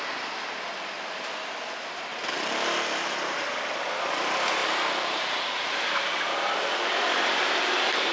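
Road traffic: cars passing on a street over a steady hiss of background noise. It swells about two seconds in, and there is one short click near the end.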